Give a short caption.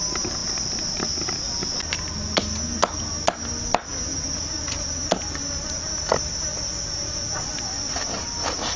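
A steady, high-pitched insect chorus drones throughout. Over it come scattered sharp clicks and knocks.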